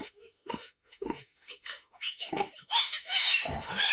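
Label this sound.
pigs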